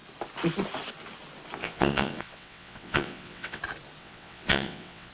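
Clothing rustles, then a few sharp knocks and clicks as equipment is handled in a small room. The loudest knock comes about four and a half seconds in.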